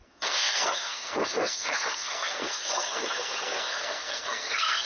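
Pressure washer wand spraying a high-pressure water jet at the base of vinyl siding: a loud, steady hiss of spray that starts suddenly about half a second in.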